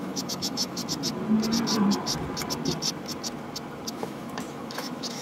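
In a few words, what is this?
marker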